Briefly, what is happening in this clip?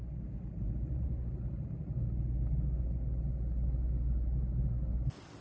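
Steady low rumble of a flooded, fast-flowing river heard close to the water.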